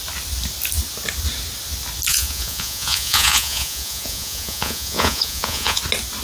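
A bite into a chocolate-shell mini muffin cupcake on a chocolate sandwich cookie: one sharp crack about three seconds in, with smaller crunches before it and wet chewing clicks after.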